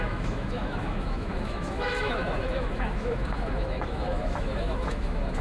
Noon time, in the Street, Walking through a variety of shops, Construction Sound, Traffic Sound, Binaural recording, Zoom H6+ Soundman OKM II
Shanghai, China, 21 November